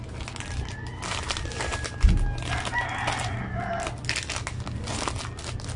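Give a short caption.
Plastic sandwich wrapper crinkling as it is torn open and crumpled by hand.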